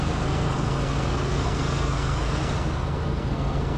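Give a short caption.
Helicopter in flight: a loud, steady drone of engine and rotor with a strong low hum. The hiss on top thins out and returns a few times.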